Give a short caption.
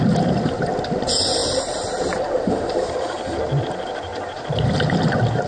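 Scuba diver breathing underwater through a regulator.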